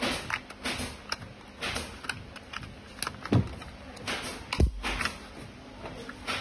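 Plastic clicks, taps and rattles from a BMW 6 Series dashboard air-vent grille being handled and worked on, with one louder sharp knock about four and a half seconds in.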